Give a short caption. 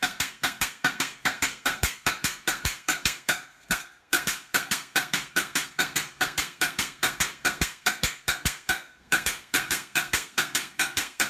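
Two hand hammers striking a steel gyuto knife blade on a steel post anvil in alternation.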